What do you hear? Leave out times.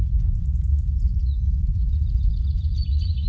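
Birds chirping and singing in short, scattered phrases over a steady low rumble.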